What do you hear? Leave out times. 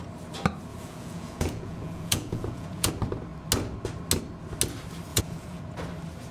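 Stand mixer's motor running steadily while its wire whisk beats a mixture in a steel bowl.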